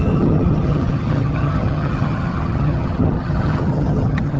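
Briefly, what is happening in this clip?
Yamaha Serow 250 single-cylinder motorcycle running at a steady town speed, heard from the rider's own bike, with wind and road rush over a low, even engine rumble.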